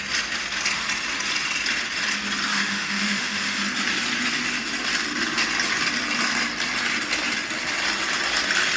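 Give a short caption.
Battery-powered Plarail toy train (Hiro, a D51-style steam locomotive) running laps on plastic track: a steady motor and gear whir with wheel rattle.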